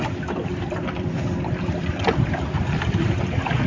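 Fishing boat's engine running steadily at low speed, with wind buffeting the microphone and scattered small knocks and rustles as the net is hauled aboard by hand.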